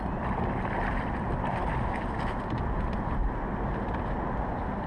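Steady wind and water noise around a bass boat's deck, with one sharp knock near the end.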